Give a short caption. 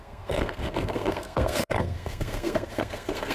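Cardboard subscription box being handled and opened on a wooden table.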